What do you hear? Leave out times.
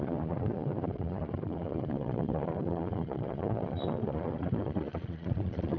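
Motorcycle on the move: wind rushing and buffeting over the rider's microphone, with the engine running underneath.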